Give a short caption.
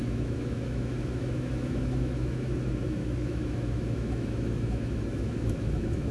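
A car being driven, heard from inside the cabin: a steady low rumble of engine and road noise.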